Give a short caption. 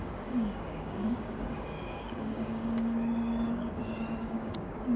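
iDraw 2.0 pen plotter's stepper motors whining as they drive the pen carriage along each line.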